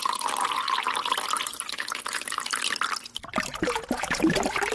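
Thin stream of water running from a kitchen tap and splashing into the sink, with many small drips and splashes. The sound breaks off briefly about three seconds in and comes back lower.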